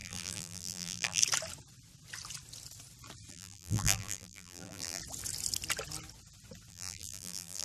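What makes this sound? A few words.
canoe paddle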